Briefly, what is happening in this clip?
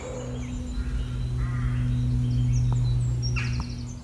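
Woodland birds singing and calling in short repeated chirps.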